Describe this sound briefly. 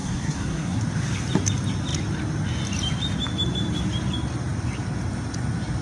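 Battered potato bread pieces frying in hot oil in a pan, with faint crackling over a steady low rumble.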